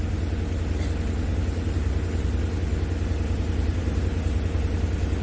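Steady low hum with no change in level, made of a few faint steady tones.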